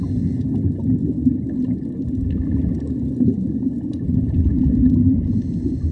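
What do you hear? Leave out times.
Underwater sound of scuba divers breathing through regulators, heard muffled through a camera housing.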